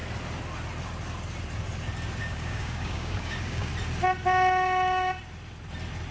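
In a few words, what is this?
miniature train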